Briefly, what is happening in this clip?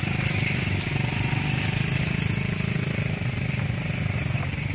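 Small motorcycle engines running close by.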